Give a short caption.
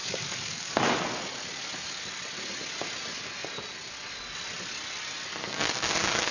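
Xplode Crackling Bird firework flyer hissing steadily as it climbs.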